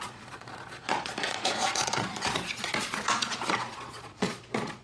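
A candle jar being worked out of its cardboard gift box: papery rustling and scraping with several sharp clicks and taps.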